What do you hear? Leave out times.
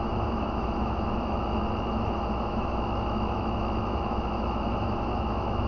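Steady fan whir with a few faint constant hum tones, unchanging throughout.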